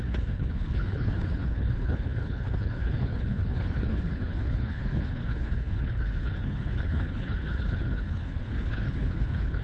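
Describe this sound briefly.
Honda NC750X's parallel-twin engine running as the motorcycle is ridden, with wind noise on the microphone.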